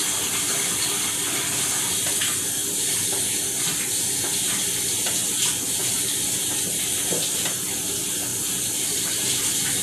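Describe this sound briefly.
Kitchen faucet running steadily into the sink while raw cube steak is rinsed under it, with a few light knocks.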